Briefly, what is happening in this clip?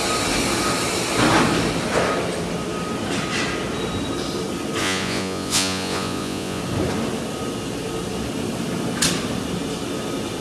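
Rotary thermoformer running through its cycle: a steady machine hum, several bursts of hiss and several sharp clanks as the clamp frames move round the carousel track.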